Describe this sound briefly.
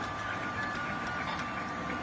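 Automatic wire cutting and stripping machine running.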